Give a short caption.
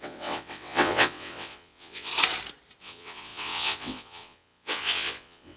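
A few faint clicks.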